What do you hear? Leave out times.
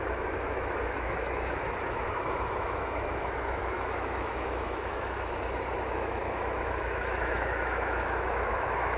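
Boeing 737-300 jet engines running steadily at low power as the airliner taxis.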